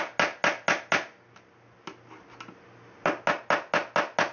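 A mallet striking the handle of a screwdriver held against a sealed metal ammunition tin, driving it in to widen a punched hole. There is a run of five sharp strikes at about four a second, then after a pause of about two seconds a second run of about seven.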